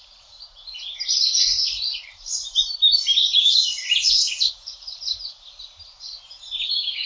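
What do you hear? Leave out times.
Songbirds singing in woodland.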